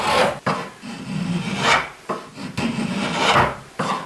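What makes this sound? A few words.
spokeshave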